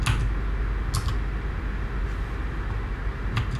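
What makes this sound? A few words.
keyboard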